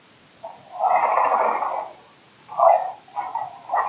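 A person's breathy, whispery voice: a long breath sound lasting about a second, then a few short breathy bursts that run into whispered speech.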